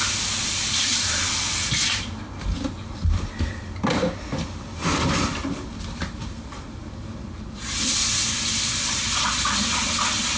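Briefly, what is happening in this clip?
Running water, a steady hissing rush.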